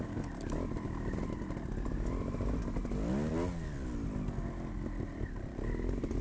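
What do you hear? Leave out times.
Trials motorcycle engines running at low speed on a snowy trail, the revs rising and falling with the throttle.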